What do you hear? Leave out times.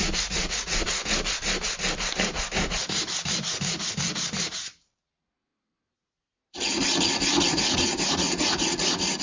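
Hand sanding of a cleaver's wooden handle with sandpaper: a steady, rapid rasp of back-and-forth strokes.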